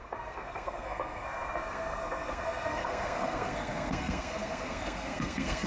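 PKP Intercity ED74 electric multiple unit passing through without stopping: a rushing sound with a steady whine that grows louder as it approaches. From about three and a half seconds in come wheels clacking over rail joints in quick pairs.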